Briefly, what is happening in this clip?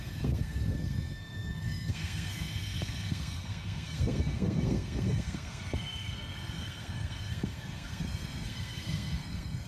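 Double-stack intermodal train rolling past: a steady rumble of the well cars with scattered clicks of wheels over rail joints, and thin, steady high-pitched wheel squeal running above it.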